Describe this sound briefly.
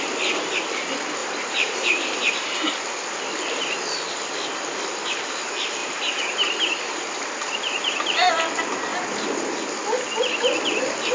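Insects chirping in short, rapid trills, again and again, over a steady background hiss.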